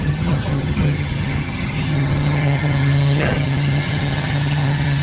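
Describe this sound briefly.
A steady low mechanical drone with a few sharp knocks scattered through it.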